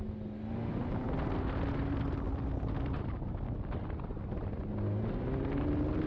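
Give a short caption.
Ferrari convertible's engine pulling hard on track, its pitch climbing and dropping several times as it accelerates through the gears, over a heavy rush of wind on the open car.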